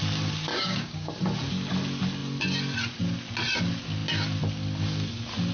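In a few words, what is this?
stir-frying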